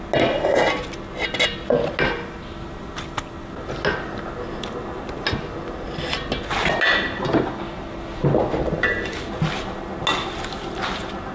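Utensils knocking and scraping against stainless steel bowls while spice paste is spooned over shrimp: scattered, irregular clinks and taps, the loudest about six and a half seconds in.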